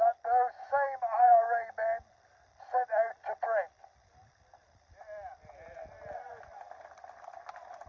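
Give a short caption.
A man's voice amplified through a handheld megaphone, tinny and narrow in tone, speaking in short phrases with pauses.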